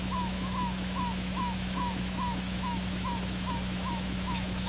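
An animal calling a long, even series of short down-slurred notes, about two and a half a second, over a steady low hum.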